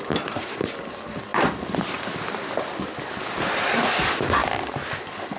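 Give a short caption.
Chinese crested puppies' claws and paws tapping and scrabbling on a hard floor: irregular sharp clicks and taps.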